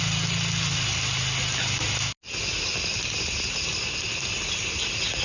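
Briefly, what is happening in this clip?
Meat sizzling on the grill dome of a sindad (mu kratha) pot over a portable gas stove, a steady sizzle and hiss.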